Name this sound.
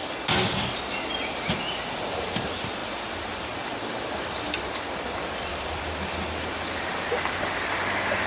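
bang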